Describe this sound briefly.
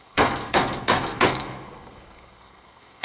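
Hammer striking a pin punch to drive the retaining pin through a Chevy HEI distributor's drive gear and shaft: sharp metal strikes in about five quick bursts of two to five blows, with pauses between.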